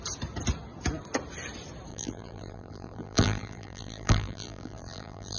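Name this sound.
basketball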